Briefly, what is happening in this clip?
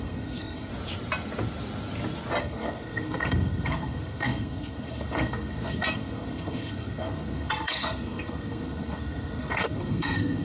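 Scattered metallic clinks and knocks of a steel pry bar working against a Hendrickson walking beam on a truck's rear suspension as the beam is levered.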